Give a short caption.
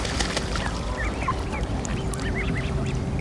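Ducks and other waterfowl calling on a lake, short quacks and honks scattered throughout.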